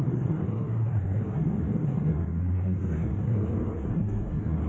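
Motor vehicle running steadily: a low engine drone with road noise.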